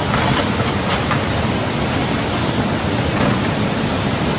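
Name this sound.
floodwater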